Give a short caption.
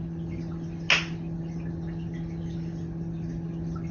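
Mantis shrimp striking a crab with its clubs.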